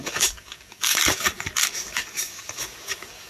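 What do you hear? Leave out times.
Plastic cards sliding in and out of the pockets of a stiff vegetable-tanned leather card wallet as it is handled, with leather rubbing and short scrapes and clicks.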